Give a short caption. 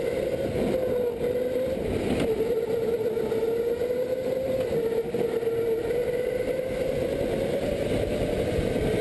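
Go-kart running flat out on a track, heard from on board: its motor's pitch rises and falls with the throttle through the corners, over a steady rush of road and wind noise.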